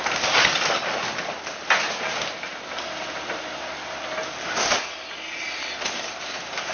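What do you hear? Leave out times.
Caterpillar excavator demolishing a wood-frame house: timber cracking and splintering.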